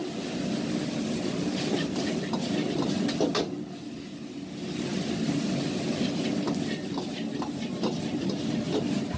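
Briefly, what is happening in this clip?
Stir-frying in a wok over a high-flame gas burner: a steady sizzle and burner roar, with the metal ladle scraping and clanking against the wok.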